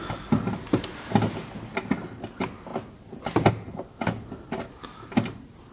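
Irregular plastic clicks and knocks as the H7 dipped-beam bulb holder is twisted and seated back into a Vauxhall Insignia headlight, with the sharpest knocks about one and a half and nearly three and a half seconds in.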